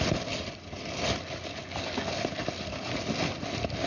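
Large white plastic bag rustling and crinkling as it is handled and pulled open, with many short sharp crackles, the sharpest about a third of a second in.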